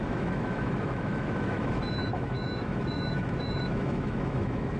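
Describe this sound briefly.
Steady road and tyre noise with engine rumble heard from inside a car's cabin while driving at highway speed.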